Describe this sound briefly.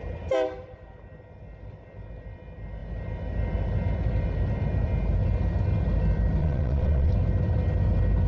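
Union Pacific diesel locomotive's air horn.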